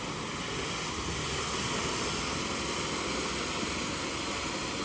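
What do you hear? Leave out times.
Heavily loaded multi-axle diesel truck creeping through deep mud, its engine working steadily under load.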